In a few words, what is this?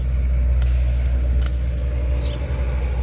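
engine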